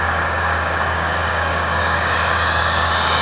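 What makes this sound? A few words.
ducted fan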